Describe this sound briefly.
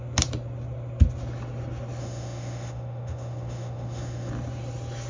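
Paper being handled at a desk while sticking a piece into a scrapbook journal.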